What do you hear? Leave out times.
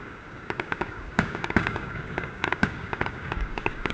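Aerial fireworks shells bursting overhead with dense crackling and popping, many sharp reports in quick succession.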